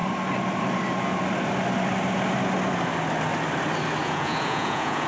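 Fire engine's diesel engine running as the rig rolls slowly past, a steady low hum that drops slightly in pitch about three seconds in, over a steady background din.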